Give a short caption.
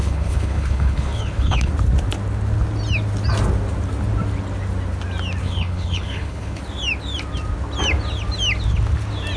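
Young chickens peeping and clucking, many short falling chirps in scattered runs, with a few sharp taps as a pullet pecks mash feed from a hand-held plastic cup. A steady low hum runs underneath.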